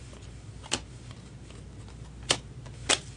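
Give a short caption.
Baseball trading cards being handled by hand: a few light, sharp clicks and snaps as cards are flipped and slid against one another, four of them spread unevenly, the last one doubled.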